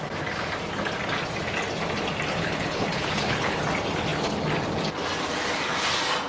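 Water running and splashing in a stainless-steel grooming tub while a lathered dog's wet coat is scrubbed by hand. The hiss grows louder and brighter about five seconds in.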